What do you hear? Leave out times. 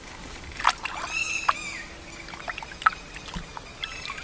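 Birds calling in short chirps several times, over a scatter of sharp clicks and taps from food being handled and cut with a cleaver.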